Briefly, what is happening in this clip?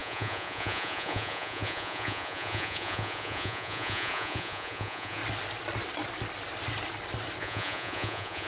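Mutton pieces sizzling as they fry in oil in a pan, with a spatula stirring and scraping through them now and then.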